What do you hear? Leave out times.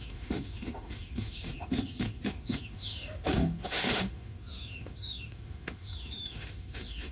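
Fowl calling.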